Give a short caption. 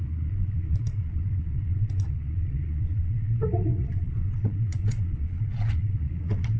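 Scattered light clicks, one or two at a time, over a steady low hum.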